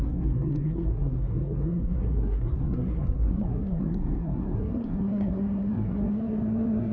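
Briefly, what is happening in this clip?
VW Golf GTI TCR's 2.0-litre turbocharged four-cylinder engine accelerating hard, heard from inside the cabin: its note rises, drops at an upshift and climbs again, over steady road and tyre noise.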